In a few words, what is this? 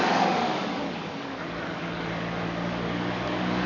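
road traffic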